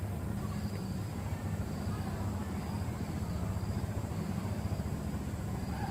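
Insects chirping in short, faint, repeated notes over a steady high drone, with a low steady rumble underneath.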